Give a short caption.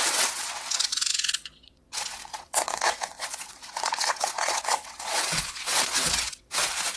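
Plastic film and a plastic vacuum bag crinkling and rustling as they are handled and wrapped around a carbon-fibre layup.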